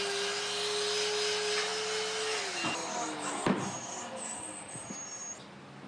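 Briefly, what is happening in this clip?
Electric square-pad palm sander running on solid wood with a steady hum.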